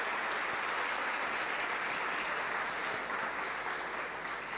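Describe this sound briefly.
Audience applauding.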